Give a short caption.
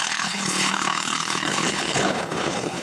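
Yamaha YFZ450 quad's single-cylinder four-stroke engine running.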